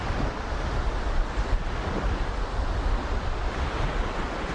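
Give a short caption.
Black Sea surf washing onto the beach, with wind buffeting the microphone as a low rumble.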